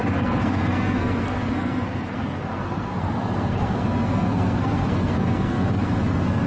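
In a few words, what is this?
jet engine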